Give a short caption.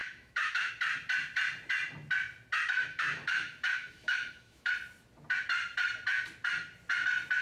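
Friction turkey call, a pot call worked with a striker, played as the cutting of an excited hen.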